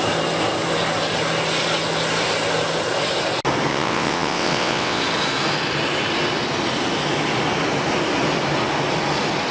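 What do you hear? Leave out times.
Airbus A340-300's four CFM56 turbofan engines running at taxi power: a steady jet hum and whine with no rise or fall.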